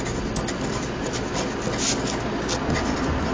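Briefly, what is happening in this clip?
Pen scratching on paper as words are handwritten: a run of short, irregular strokes.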